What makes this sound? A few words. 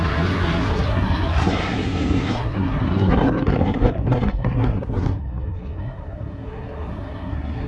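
wind noise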